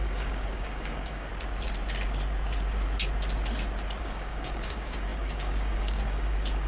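Scattered faint clicks and crackles of shrimp being peeled by hand at a meal, with a run of clicks about four and a half seconds in, over a steady low hum.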